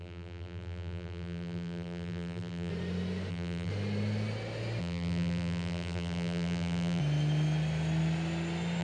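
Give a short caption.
Audi RS4 B9's 2.9-litre twin-turbo V6, on its Stage 1 tune, pulling at full throttle on a chassis dyno. The engine revs rise steadily through one long run, growing louder, with a high whine climbing alongside.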